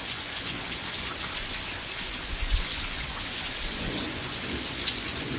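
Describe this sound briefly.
Steady rain falling, with thunder rumbling low underneath.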